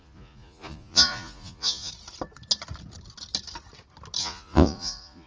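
Hands coating food in flour on a stainless steel tray: soft rustling and patting in the flour, with a few sharp knocks of fingers and food against the tray, some leaving a brief metallic ring. The loudest, duller knock comes near the end.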